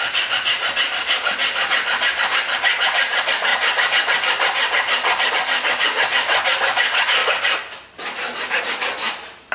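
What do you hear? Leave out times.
A steel file rasping along a wooden axe handle, shaping it. The strokes come fast and even.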